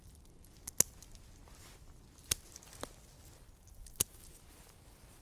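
Pruning shears snipping off the longest shoot tips of a juniper: a handful of sharp, separate cuts about a second or so apart, the loudest about half a second in.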